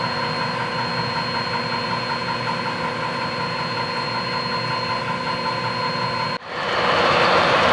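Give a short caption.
HO scale model coal train running on the layout: a steady mechanical hum with several constant tones.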